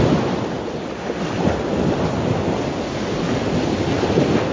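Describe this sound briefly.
Wind buffeting the microphone over water lapping against the wharf.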